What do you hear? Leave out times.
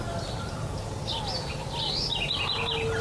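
Several small songbirds chirping and giving rapid trills throughout.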